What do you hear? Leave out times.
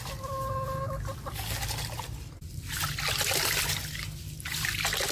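Water sloshing and splashing in a metal bowl as hands rub and swish something in it, in a few louder surges.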